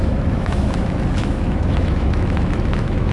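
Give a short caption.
Steady low rumble of wind on the microphone by open water, with a faint steady hum and scattered light clicks.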